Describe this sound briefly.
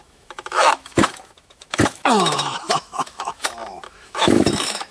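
Gas chainsaw's recoil starter cord yanked again and again, each pull a short whirring crank of the engine with no sustained running. It does not fire because the tank has run completely dry.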